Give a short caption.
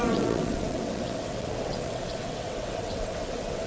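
Outdoor field-recording ambience of insects buzzing steadily, with faint scattered bird chirps.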